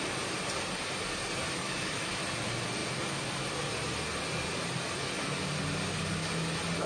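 Steady background hiss and low hum, like air conditioning or distant traffic. Near the end comes a brief louder sound that falls in pitch.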